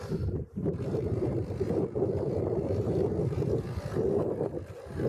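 Wind buffeting the microphone: a loud, low rumbling roar that drops out briefly about a second in and again near the end.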